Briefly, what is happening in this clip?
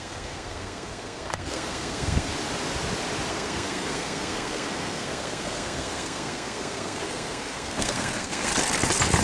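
Steady outdoor hiss of wind and rustling on a camcorder microphone among trees.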